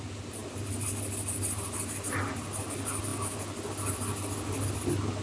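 Derwent Chromaflow wax-based coloured pencil shading a colour swatch on drawing paper: faint, rapid back-and-forth scratching strokes that start about half a second in and stop about a second before the end, over a steady low hum.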